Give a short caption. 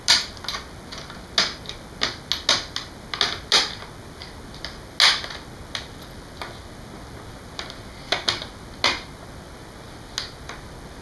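Plastic screen bezel of a Toshiba U845 laptop being pressed back onto the lid, its clips snapping into place as a run of sharp, irregular clicks.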